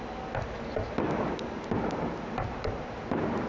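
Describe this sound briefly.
Aerial fireworks shells bursting: an irregular run of about a dozen sharp bangs and pops, some with a brief crackle after them.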